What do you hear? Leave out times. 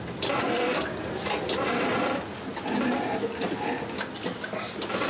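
Threading die being worked by hand on freshly cut brass thread.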